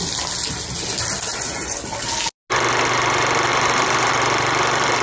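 Water from a hand-held garden hose spraying onto a motorcycle, cut off abruptly a little over two seconds in. After a brief gap, a louder, very steady whirring hiss with a fast fine flutter.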